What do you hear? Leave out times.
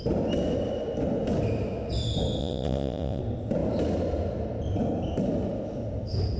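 Racketball rally: the ball knocks repeatedly off the rackets, the walls and the floor, in a large echoing court, with short high squeaks of shoes on the wooden floor between the hits.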